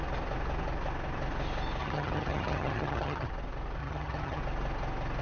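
Tractor diesel engine running steadily, heard from inside the cab, with a brief thump about three seconds in.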